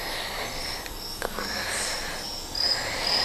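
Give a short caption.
Insects chirping steadily.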